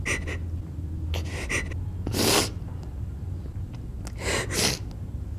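Several sharp, gasping breaths from a person in distress, spaced a second or two apart, over a faint low steady hum.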